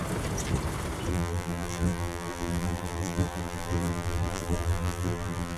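Vehicle driving on a wet dirt road, heard from inside the cab: a steady low rumble of engine and tyres, with a light tick about every 1.3 seconds from the windshield wipers.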